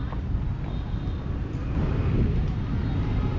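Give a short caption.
Outdoor city ambience.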